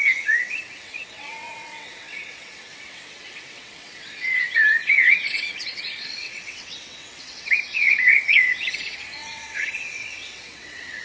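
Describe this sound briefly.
Songbirds singing.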